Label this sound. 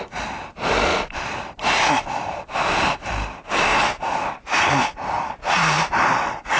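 hyena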